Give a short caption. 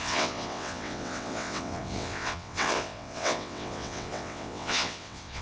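Skateboard wheels rolling on concrete, with several sharp clacks of the board striking the ground.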